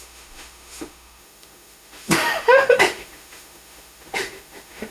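A person's short, unintelligible vocal sound about two seconds in, with a brief noisy sound about four seconds in.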